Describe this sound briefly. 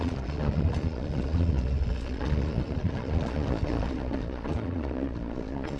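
RSD RS-291 mountain bike descending a rocky dirt trail: steady tyre and wind rumble, with sharp clicks and rattles now and then.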